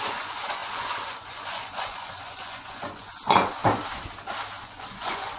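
Aluminium foil crinkling and crackling as it is folded and pressed around a wrapped piece of lamb, with one louder crunch a little past halfway.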